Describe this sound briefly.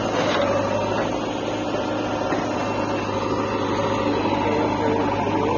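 Diesel engine of a JCB 3DX backhoe loader running steadily as it works its loaded rear bucket.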